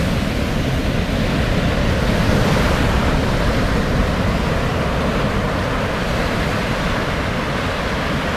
Cooks Landing, Atiu Island, Cookinseln - Pacific late in the evening low tide
Same beach, same day but late in the evening. Lower tide and less wind resulting in a much weaker surf and thus less roar. Dummy head Microphopne facing seaward, about 6 meters away from the waterline. Recorded with a Sound Devices 702 field recorder and a modified Crown - SASS setup incorporating two Sennheiser mkh 20 microphones.